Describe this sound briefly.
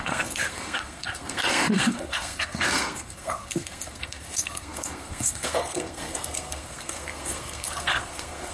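A senior Shiba Inu and a puppy play-fighting: short low growls and scuffling on the blanket.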